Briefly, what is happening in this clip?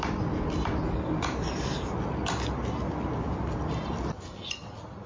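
Chopsticks clinking against a ceramic bowl while stir-fried flat rice noodles are lifted and eaten.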